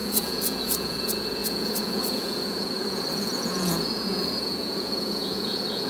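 Honeybees buzzing around a drone frame as a bee brush sweeps them off the comb in short strokes, about three a second, for the first two seconds. A steady high-pitched tone runs underneath.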